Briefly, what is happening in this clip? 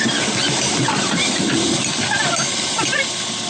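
Sliced vegetables stir-frying in a pan.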